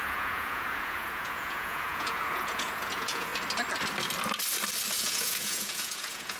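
Mechanical cable-pull level-crossing barrier rising, its hanging grille of rods and hooks clinking and rattling as the boom swings up. A steady rushing noise runs under it and stops suddenly about four and a half seconds in. The clatter is loudest around then and settles as the boom comes to rest.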